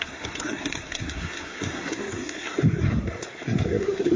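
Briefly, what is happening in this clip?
Muffled underwater water noise picked up by a submerged camera: sloshing and bubbly gurgles with a scatter of faint clicks.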